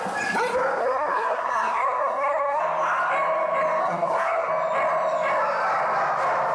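Many kennelled dogs barking and howling at once, a steady loud din of overlapping barks and long held howls.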